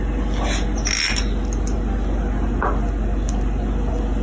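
Table knife spreading jam on a pancake on a plate: one short scrape about a second in and a single sharp click about two and a half seconds in, over a steady faint hiss.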